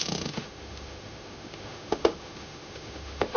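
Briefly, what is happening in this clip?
A few light clicks and scrapes of a utensil against the rim and wall of a tin can as a canned hamburger is pried out.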